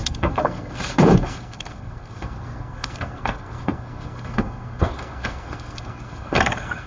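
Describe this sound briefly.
Irregular knocks, taps and scrapes of hands, shoes and a handheld camera against a slate roof during a climb.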